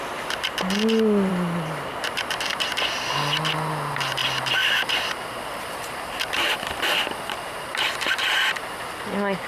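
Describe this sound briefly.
A woman's drawn-out hummed 'mmm' sounds of pleasure at the scent of a gardenia. There are three hums: the first falls in pitch.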